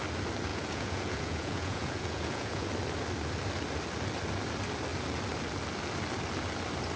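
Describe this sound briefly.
Steady, unbroken rushing hiss of heavy rain and floodwater flowing over a railway line.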